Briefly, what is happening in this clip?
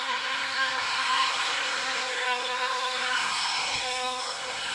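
Paramotor (powered paraglider) engine and propeller droning overhead, a steady high-pitched hum.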